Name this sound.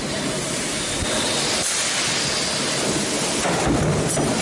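factory machinery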